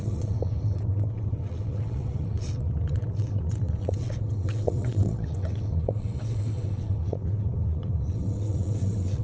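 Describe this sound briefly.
Seven-day-old French bulldog puppies nursing: many short suckling clicks and little squeaks and grunts, over a steady low hum.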